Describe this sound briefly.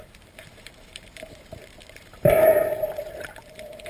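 Muffled underwater sound through a GoPro's waterproof housing: water rushing against the camera in about five sudden surges that fade away.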